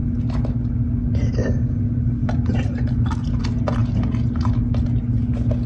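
Golden retriever chewing a piece of cooked chicken breast: soft, irregular wet mouth clicks and smacks, over a steady low hum.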